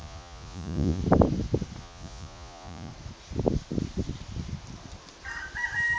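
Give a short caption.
Wind buffeting the microphone in irregular gusts.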